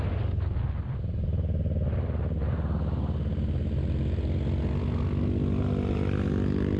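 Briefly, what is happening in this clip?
Motorcycle engine running under way, a steady low drone whose pitch climbs several times as it is throttled up.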